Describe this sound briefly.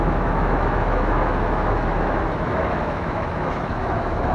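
Steady low rumble of vehicle engines and traffic.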